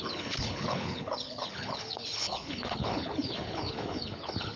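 Many birds chirping in quick, overlapping high calls that fall in pitch. A sharp knock comes about half a second in, and two fainter clicks follow between two and three seconds in.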